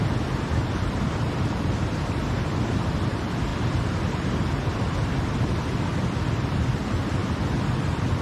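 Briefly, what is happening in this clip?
Small waterfall and stream cascading over rock slabs: a steady, loud rushing of water.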